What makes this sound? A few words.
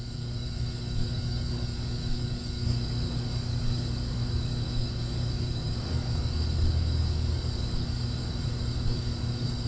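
electrical hum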